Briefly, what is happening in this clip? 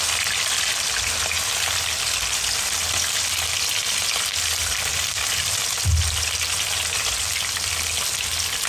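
Hot oil sizzling steadily around a whole fish frying in a nonstick wok, with scattered small pops and the occasional touch of a metal spatula.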